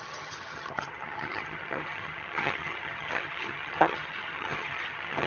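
A hand tossing boiled potato chunks with dried herbs in a stainless steel bowl: soft squelches and irregular light knocks of potato against the metal, starting about half a second in, the sharpest knock about three and a half seconds in.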